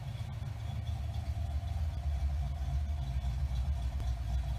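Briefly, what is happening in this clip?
A 1988 Ford Mustang GT's 302 cubic-inch (5.0 L) small-block V8 idling with a steady, deep rumble that slowly grows louder.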